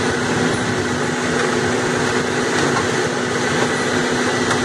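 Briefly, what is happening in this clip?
Steady road and engine noise inside a moving car's cabin, with a constant low hum under an even rush of tyre and air noise.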